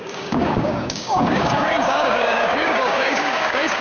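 A heavy thud on a wrestling-ring mat about half a second in and a sharp smack of a kick landing about a second in. Then the crowd shouts and cheers.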